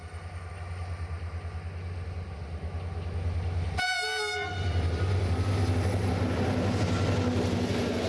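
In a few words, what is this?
diesel train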